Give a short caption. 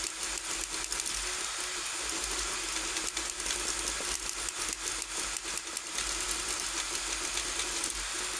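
RigidBot 3D printer printing.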